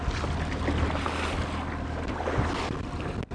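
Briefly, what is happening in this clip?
Fishing boat on choppy water: waves splashing against the hull and wind on the microphone over a steady low motor hum.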